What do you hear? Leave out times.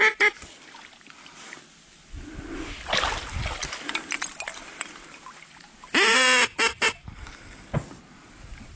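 A mallard-style duck call blown hard at close range: four loud runs of quacks, most starting with one drawn-out quack and ending in a few short quick ones, used to coax passing ducks in to the decoys.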